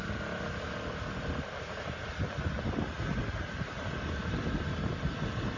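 Small motor scooter running at riding speed, its engine under a steady rumble of wind buffeting the microphone.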